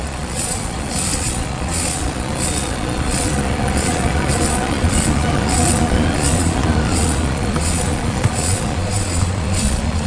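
A steady rhythmic high hiss, pulsing about three times every two seconds, over a low hum, with a few sharp basketball bounces on the court near the end.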